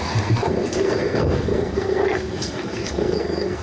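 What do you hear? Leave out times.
Puppies growling as they play-fight, with a few short clicks and rustles. An insect chirps in a steady pulsing pattern in the background.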